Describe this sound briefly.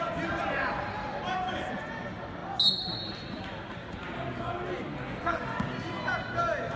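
Many spectators' voices shouting and calling out at once in a gymnasium.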